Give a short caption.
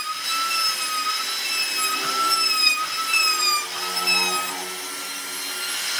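Compact trim router running and cutting wood, a steady high whine that wavers slightly in pitch as the bit bites into the wood.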